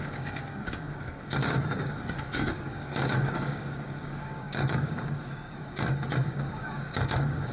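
Aerial firework shells bursting in a large display: about nine sharp booms at uneven intervals, some in quick pairs, over a steady low hum. Near the end several long sliding tones rise and fall together.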